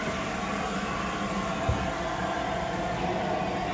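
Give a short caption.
Steam locomotive hissing: a loud, steady rush of escaping steam that holds level throughout, with no beat of exhaust or wheels.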